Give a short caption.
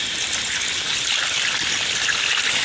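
A stream of milky liquid pouring into a pan of simmering meat curry: a steady trickling hiss with scattered small crackles.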